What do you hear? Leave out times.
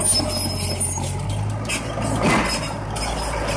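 Case 650K crawler dozer's diesel engine running while its steel tracks clank and rattle over the sprockets and rollers as it moves.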